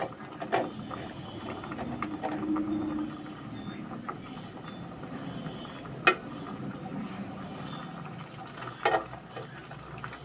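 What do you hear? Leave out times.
A pot of water with jute mallow leaves heating on a stove, a steady low hiss of simmering.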